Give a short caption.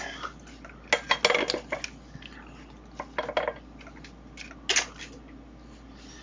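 Light metallic clinks and clatter of hand tools being handled and set down on the workbench, among them a soldering iron going back into its metal stand.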